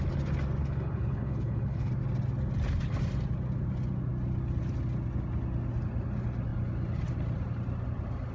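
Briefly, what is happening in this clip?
The 6.7-litre Cummins turbo-diesel inline-six of a 2015 Ram 3500, heard from inside the cab while driving.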